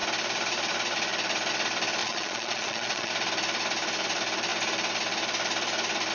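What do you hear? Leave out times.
8mm film projector running steadily, its motor and film transport making an even mechanical sound with several fixed tones and no change in level.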